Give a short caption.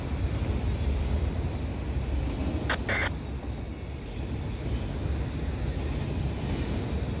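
Freight train of autorack cars rolling past close by, a steady rumble of wheels on the rails.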